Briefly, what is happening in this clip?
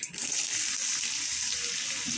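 Chopped onions frying in hot oil in a black kadai.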